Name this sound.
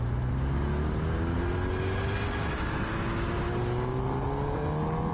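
motorcycle engine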